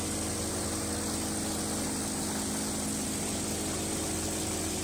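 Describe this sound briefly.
Diesel-engined Ritlee 225 hydraulic-feed wood chipper running steadily while chipping, wood chips blowing out of its discharge chute.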